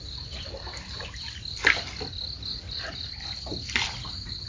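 Insects chirping in a steady, high, pulsing trill, with a sharp knock a little under two seconds in and a softer one about four seconds in.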